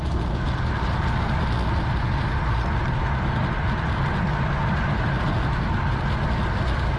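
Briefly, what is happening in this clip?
Steady wind rushing over a GoPro microphone on a road bike at race speed, with the low rumble of the ride underneath.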